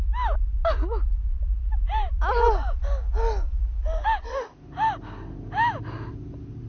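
A female voice crying in about a dozen short, high, gasping sobs, each rising and falling in pitch. Underneath is a steady low drone that drops away a little past halfway and gives way to a softer low hum.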